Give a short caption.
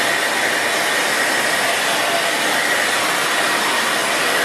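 Stanley electric heat gun blowing steadily: an even hiss of hot air with a faint high tone, held on a plastic bottle to heat-shrink it.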